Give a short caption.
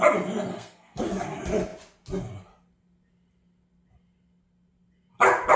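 Bernese Mountain Dog puppy play-barking.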